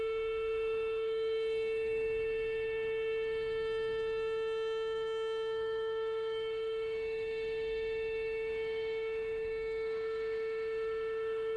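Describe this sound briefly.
Volunteer fire station siren sounding the call-out alarm for the firefighters.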